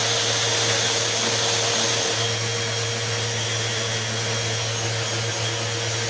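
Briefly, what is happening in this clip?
Electric random orbital sander running steadily with a constant whine, its pad sanding paint off a carbon fibre sheet.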